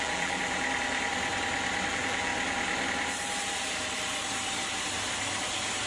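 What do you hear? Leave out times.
Homemade band sawmill running steadily, its blade cutting lengthwise through an acacia log, with a steady high whine over the machine noise.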